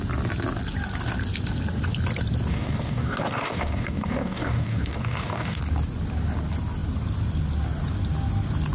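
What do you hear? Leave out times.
A thin stream of water pouring over a plastic toy truck and splashing into shallow water below, with scattered small clicks and knocks as the toy is handled.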